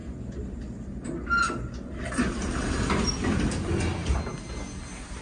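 Otis elevator's sliding doors opening. A short single tone sounds about a second in, then a run of clunks and rumbling over the next couple of seconds as the doors move.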